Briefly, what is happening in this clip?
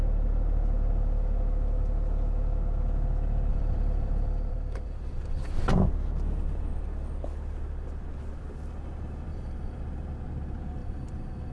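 Steady low hum with a faint steady tone.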